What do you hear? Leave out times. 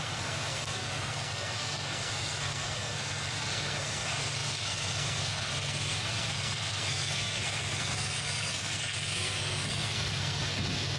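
Pair of GE AC44i diesel-electric locomotives working hard up a grade, a low steady engine drone that grows gradually louder as they approach.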